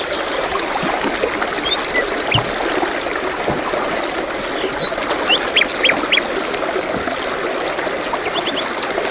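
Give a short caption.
A stream running steadily, with small songbirds chirping and trilling over it in scattered phrases, ending in a run of about eight quick repeated notes.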